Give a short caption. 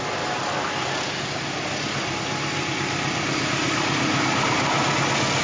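Freight train passing close by over a railway turnout.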